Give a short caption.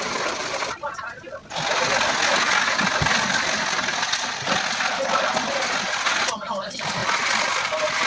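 Rapid, continuous scratchy scribbling of a colour stick on paper, hatching in a background.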